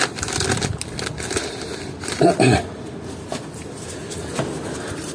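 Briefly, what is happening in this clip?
Rustling and crinkling of wires and materials being handled.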